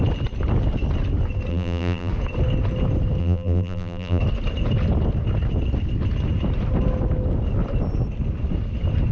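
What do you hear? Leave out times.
Mountain bike rolling down a rocky gravel trail: the tyres crunch and clatter over loose stones, the bike rattles over the bumps, and wind rumbles on the microphone. A thin, steady high whine sounds over it.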